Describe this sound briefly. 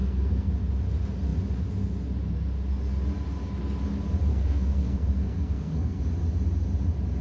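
Cabin noise of an Alstom Citadis light rail train running at speed: a steady low rumble from the wheels on the track.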